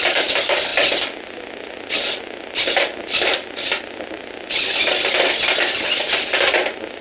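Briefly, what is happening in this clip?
Lego Technic robot dog walking under a small toy electric motor (from a Tomy Aero Spider): a whirring, clicking rattle of plastic gears and legs tapping on the table.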